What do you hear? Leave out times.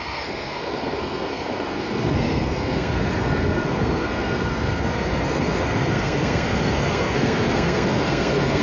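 Airbus A380's four jet engines at taxi power.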